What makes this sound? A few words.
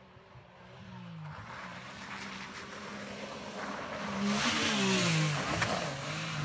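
side-by-side UTV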